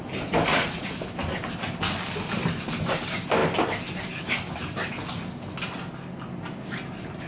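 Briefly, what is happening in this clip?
French bulldog puppy whimpering while it plays.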